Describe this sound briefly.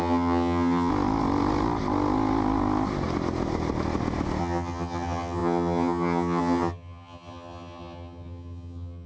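Sport ATV (quad) engine running under throttle on a dirt trail, its pitch wavering with the throttle.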